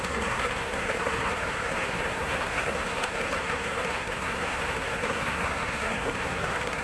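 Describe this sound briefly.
A small engine running steadily at a constant speed, with an even low hum and no change in pace.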